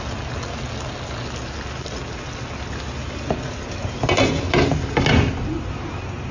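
Pan of paksiw na lechon simmering with a steady soft bubbling hiss. About four seconds in, a glass pot lid clatters three times against the metal pan as it is set down on the rim, the third knock the loudest.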